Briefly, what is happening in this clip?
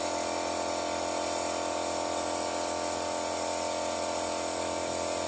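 Engine-flushing machine's pump running steadily, a constant mechanical hum with a high whine, circulating flushing fluid through the engine.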